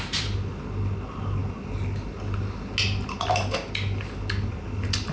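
A small container of tomato sauce being handled and opened by hand: a few sharp clicks about three seconds in and again near the end, over a steady low hum.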